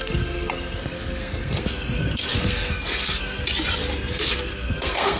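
A metal slotted turner stirring mutton karahi and freshly added yogurt in a steel karahi, scraping and clinking against the pan every second or so over a steady sizzle from the simmering gravy. The clinks and scrapes come thicker toward the end.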